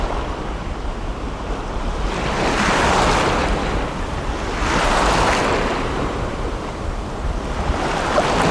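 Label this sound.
ocean waves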